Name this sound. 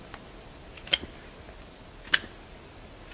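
knife carving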